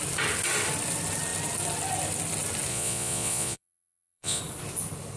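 Rice and masala water simmering in a large aluminium pot on a gas flame: a steady bubbling hiss, with two sharp knocks about half a second in. Near the end it goes quieter, with light metal clicks as a flat iron tawa is set on the stove grate.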